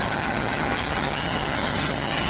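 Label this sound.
train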